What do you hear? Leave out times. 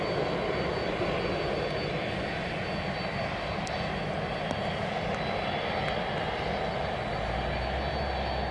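Boeing 777-200ER's Rolls-Royce Trent jet engines at taxi power as the airliner taxis away, a steady rush with a thin high fan whine.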